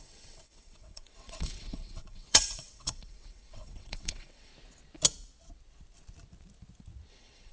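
Large tongue-and-groove pliers clicking and clinking against the snap ring and compressor housing of a Holset turbocharger as they are fitted to the clip, with light handling noise between. Two sharp metal clicks stand out, about two and a half and five seconds in.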